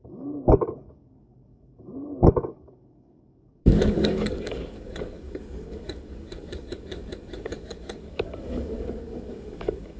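Two single airsoft rifle shots just under two seconds apart, each a brief whir ending in a sharp snap. About four seconds in, the sound cuts to steady outdoor background noise with many small clicks and knocks of gear as the player moves.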